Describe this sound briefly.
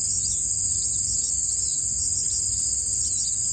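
Steady, high-pitched chorus of insects, likely crickets, over a low rumble.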